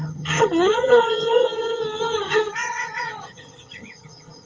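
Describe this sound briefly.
A person's fake crying.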